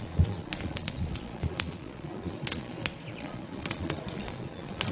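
Open wood campfire crackling, with irregular sharp pops several times a second over a low, steady noise of burning.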